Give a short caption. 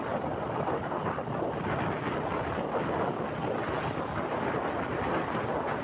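Wind buffeting the microphone of a phone carried on a moving motorcycle, a loud steady rumbling rush, with the motorcycle's engine running underneath.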